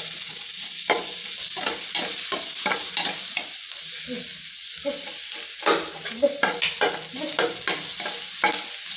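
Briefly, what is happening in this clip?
Garlic sizzling in hot melted margarine in a wok, with a steady hiss. A spatula stirs it, scraping and clicking sharply against the pan many times.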